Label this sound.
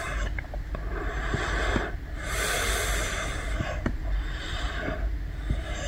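breathing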